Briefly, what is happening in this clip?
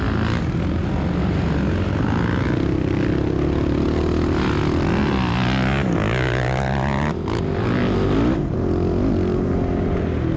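Racing quad (ATV) engine running hard under load, loud and continuous, its pitch rising and falling as the rider accelerates and backs off, heard up close from the machine itself.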